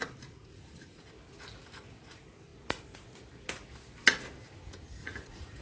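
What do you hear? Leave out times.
Small metallic clicks and taps at irregular intervals.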